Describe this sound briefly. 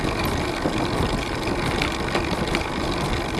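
Steady rolling and road noise of a road bicycle climbing on asphalt, picked up through a camera mounted on the bike.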